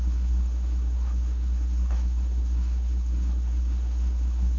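Steady low electrical mains hum in the sound system, a constant buzz with higher overtones and no change in level. Two very faint brief sounds come about one and two seconds in.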